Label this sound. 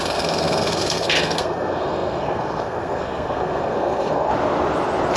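knock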